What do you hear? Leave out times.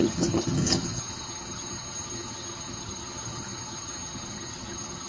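Kitchen tap running a thin stream into a stainless steel sink as a cat paws at the water.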